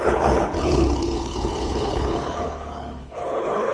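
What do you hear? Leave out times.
Sumatran tiger growling: three long, rough growls.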